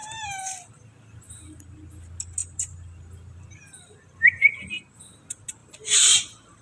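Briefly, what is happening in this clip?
Cat meowing a few times, each meow falling in pitch, with short high chirps in between.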